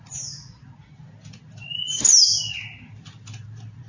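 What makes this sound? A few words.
white-eye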